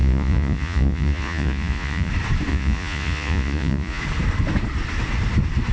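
Wind buffeting a microphone held out the window of a moving train, over the train's steady running rumble.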